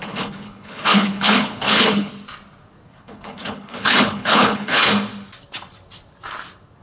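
Six short rasping strokes in two runs of three, about half a second apart, from hand work at the pipe connections of an air-conditioner outdoor unit, followed by a few faint ticks.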